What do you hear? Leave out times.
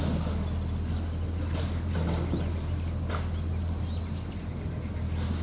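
Scattered light clicks and crunches of dogs' paws on gravel, over a steady low hum.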